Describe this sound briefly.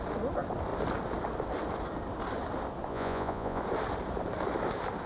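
Outdoor field sound: faint, indistinct voices and people wading through tall weeds, over a steady high chirring like insects.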